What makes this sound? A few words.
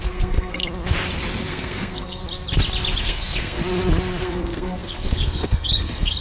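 insect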